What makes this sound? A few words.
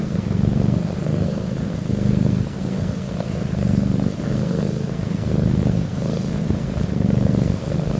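cat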